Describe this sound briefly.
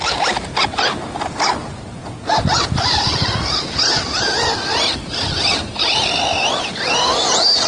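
Axial Exo electric RC buggy's motor whining as it climbs a sand slope, its pitch rising and falling with the throttle. It gives a few short throttle blips first.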